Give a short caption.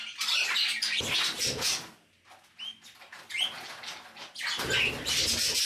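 Cockatiels and a Sierra parakeet preening: a dense, crackly rustle of beaks working through feathers and feathers being shaken out, with a few soft low thuds and some bird chirps.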